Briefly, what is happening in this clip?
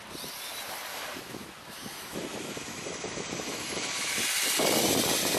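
Small radio-controlled car driving over beach sand.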